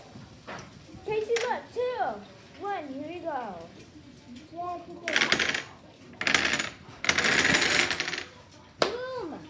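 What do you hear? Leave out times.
Dominoes clicking one at a time as they are stood on a wooden tabletop.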